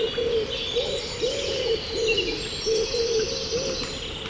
Dartington, Devon, UK - soundcamp2015dartington river blackbird two